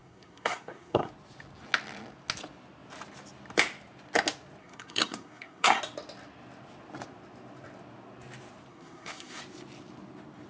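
Sharp clicks and taps of a plastic shake cup, its domed plastic lid and cardboard food packaging being handled on a kitchen counter, about ten in the first six seconds, then quieter handling.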